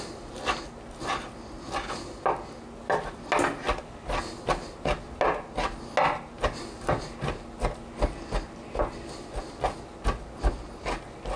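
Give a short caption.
Kitchen knife slicing and dicing salami on a wooden cutting board.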